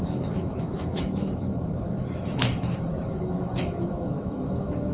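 Cardboard parcel being handled during unboxing: three short sharp clicks, about one, two and a half and four seconds in, over a steady low hum.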